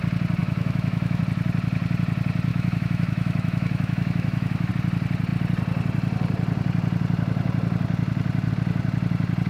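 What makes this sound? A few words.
motorcycle engine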